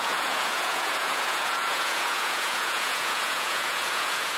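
Steady hiss of passing road traffic, car tyres on the pavement of a busy multi-lane avenue.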